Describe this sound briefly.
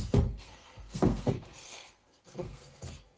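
Foam packing pieces and a cardboard box being handled.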